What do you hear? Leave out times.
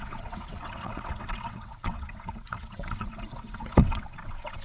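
Kayak paddling.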